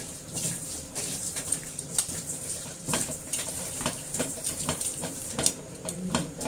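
Stainless steel tongs clicking and scraping against a non-stick pan as pechay (bok choy) is turned in blanching water: many irregular clicks over a steady hiss.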